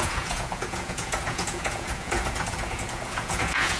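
Scattered light clicks and taps at irregular intervals, with a sharper click near the end.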